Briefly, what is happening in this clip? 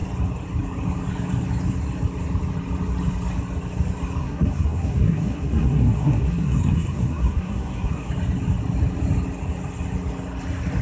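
A fishing boat's inboard engine running steadily under way, a constant low hum, with water rushing along the hull.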